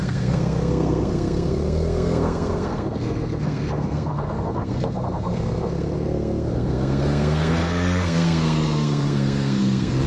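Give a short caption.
Single-cylinder 125 cc four-stroke pit bike engine heard from onboard, revving up and falling back again and again as the bike is ridden through a run of tight corners.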